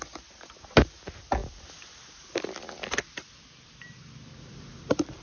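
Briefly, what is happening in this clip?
Handling noise from the camera being picked up and moved: a handful of knocks and bumps against the microphone.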